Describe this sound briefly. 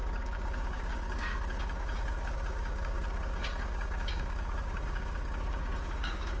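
Ferguson tractor engine idling steadily, with a few light metal clinks from the steel stand and its chain being fitted to the three-point hitch.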